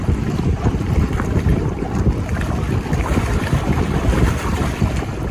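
Wind blowing hard on the microphone, mostly a low rumble, with choppy waves lapping and splashing against shoreline rocks.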